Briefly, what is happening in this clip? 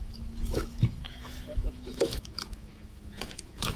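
Scattered small clicks and taps of a hooked bass being unhooked and handled on a boat deck, over a faint hum that comes and goes.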